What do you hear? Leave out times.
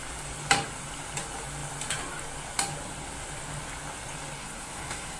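Mandazi dough pieces deep-frying in hot oil in a metal pot: a steady sizzle, with a few sharp clicks as a metal slotted spatula knocks the pot while turning them.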